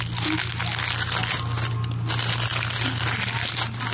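Wrapping paper crinkling and tearing as a gift is unwrapped by hand, a dense, irregular crackle.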